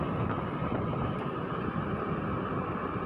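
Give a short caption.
Motor scooter running steadily as it is ridden along a road, with a steady whine over the rush of road and wind noise.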